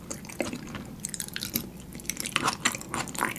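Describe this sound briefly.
Close-miked chewing of creamy shrimp carbonara in a thick cheese sauce, with many short, wet mouth clicks.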